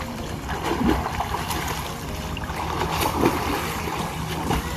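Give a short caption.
A swimmer's arms and legs splashing through pool water during butterfly-style drills: an uneven run of splashes over churning water.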